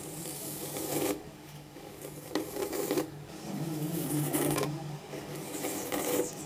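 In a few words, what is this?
comb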